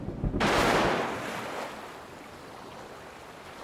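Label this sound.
thunder and surf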